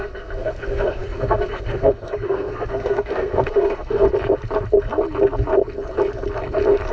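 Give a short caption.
Underwater recording: a steady hum over a low rumble.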